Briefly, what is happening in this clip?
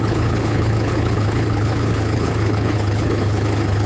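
Engines running.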